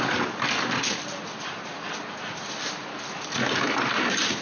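Boxer dog making two short noisy bursts of sound, about a second each, one at the start and one near the end.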